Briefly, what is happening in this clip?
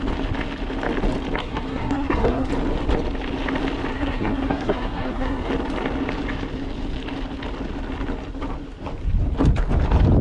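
Bicycle riding over a loose gravel track: tyres crunching on stones and the bike rattling over the bumps.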